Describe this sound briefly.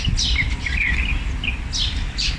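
Small birds chirping: short, sharp calls that drop in pitch, scattered irregularly through, over a steady low rumble.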